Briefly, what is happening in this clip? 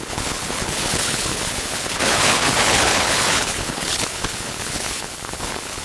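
Mountain bike rattling and crackling as it rolls fast down a leaf-covered forest trail, with wind rushing on the microphone.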